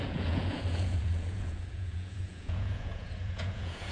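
Wind buffeting the microphone: a steady low rumble with hiss, which changes abruptly about two and a half seconds in.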